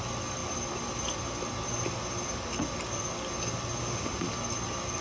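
Steady low background hum with a faint, steady high-pitched tone above it, and a single soft click about two and a half seconds in.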